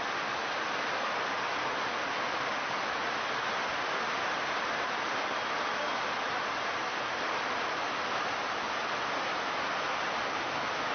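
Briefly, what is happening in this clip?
Heavy rain falling in a steady, loud downpour onto roofs, with water pouring off the roof edges.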